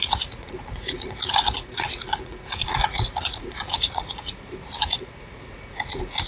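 Typing on a computer keyboard: quick runs of key clicks, with a short pause about five seconds in.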